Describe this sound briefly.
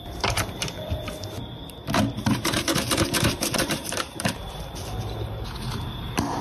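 Rapid clicking and tapping of plastic and metal parts of a 1/18 scale diecast model car being handled and screwed together with a small screwdriver.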